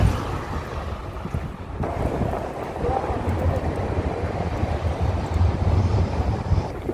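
Outdoor street ambience dominated by a low, uneven rumble of wind buffeting the phone microphone, strongest at the start and then settling to a steady level.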